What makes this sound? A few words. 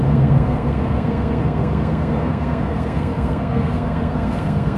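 ship engine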